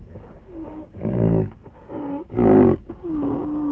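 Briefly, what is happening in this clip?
A run of different animal calls: dense high chirping calls.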